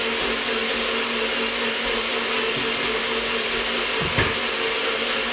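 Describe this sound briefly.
NutriBullet blender motor running steadily at full speed, blending a thick green smoothie mix. It starts abruptly and keeps an even, loud whir with a steady hum throughout.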